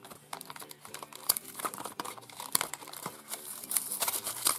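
Packaging crinkling and tearing as a small surprise toy box is opened by hand, with irregular sharp crackles throughout.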